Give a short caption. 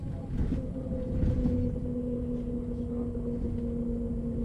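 MAN NG 313 articulated bus under way, heard on board: its diesel engine runs with a steady drivetrain whine.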